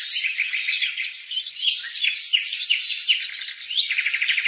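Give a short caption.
Songbirds singing together, a dense chorus of chirps, rapid trills and whistles at several pitches.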